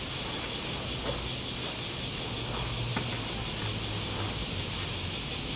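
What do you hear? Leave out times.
Steady chorus of insects buzzing.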